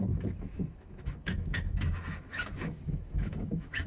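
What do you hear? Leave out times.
C1 saddle being waggled and forced into a plastic kayak's cockpit against the foam pillar: irregular knocks, clicks and low thumps with rubbing of plastic on the hull.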